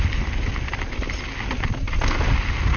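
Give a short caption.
Mountain bike rolling fast down a rocky dirt trail: knobby tyres crunching over gravel and stones, with scattered clicks and knocks from the bike. Wind buffets the chin-mounted action camera's microphone throughout.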